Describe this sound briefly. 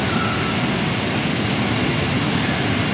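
DMG Gildemeister CTX 400 S2 CNC turning lathe running behind its closed guard door: a steady, even mechanical noise.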